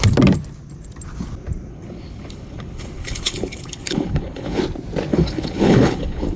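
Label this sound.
fish club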